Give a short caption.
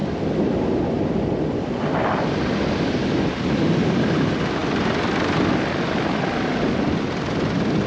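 Paramotor engine and propeller running in flight, with air rushing over the microphone.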